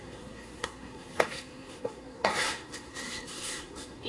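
Chef's knife scraping chopped cherry tomatoes across a wooden cutting board into a glass bowl. There are two sharp clicks in the first half and then short scraping sounds.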